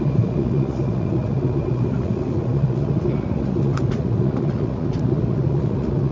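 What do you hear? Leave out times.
Steady cabin noise inside a Boeing 737-800 in flight: an even rumble of engines and airflow with a steady low hum.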